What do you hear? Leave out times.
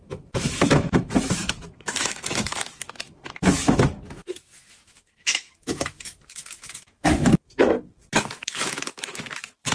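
Close-up packaging handling sounds.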